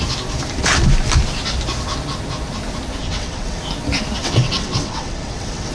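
Chihuahua and kitten play-fighting: the dog panting amid quick scuffles and paw taps, with a sharp knock about half a second in.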